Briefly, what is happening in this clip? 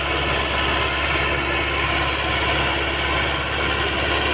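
Massey Ferguson 385 tractor's four-cylinder diesel engine running steadily while the tractor pulls a loaded trolley.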